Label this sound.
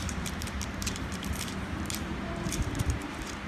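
plastic parts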